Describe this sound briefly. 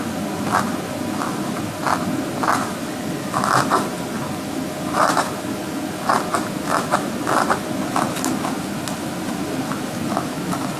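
Barbed felting needle stabbing into wool felt.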